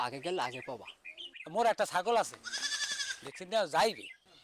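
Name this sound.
goat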